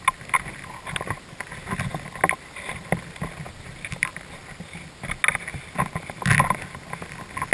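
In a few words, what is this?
underwater knocks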